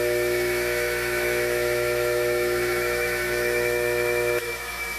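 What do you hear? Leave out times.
Bench grinder motor and grinding wheel running at speed with a steady hum, on a test spin that measures how much imbalance is left in the wheel.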